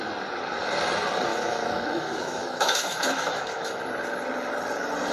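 Car engine running and tyres on the road in a film car chase, played through a television speaker. A short, loud clatter comes about two and a half seconds in.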